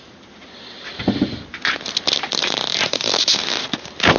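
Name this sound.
handling noise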